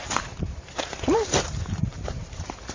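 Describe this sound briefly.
Irregular crunching footsteps on a gravel path.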